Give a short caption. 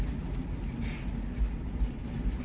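Steady low rumble of a car's engine and tyres on a paved road, heard from inside the moving car, with a few brief higher-pitched sounds coming through.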